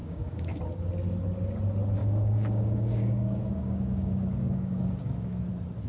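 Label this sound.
engine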